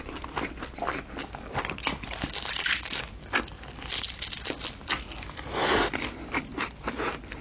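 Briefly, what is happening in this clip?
A person chewing a pan-fried duck bulgogi dumpling: many short, sharp crunching clicks.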